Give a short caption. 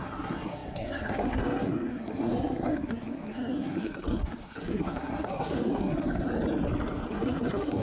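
Riding noise of a Giant Reign E+ electric enduro mountain bike on a trail: a continuous rumble of tyres and rattling bike.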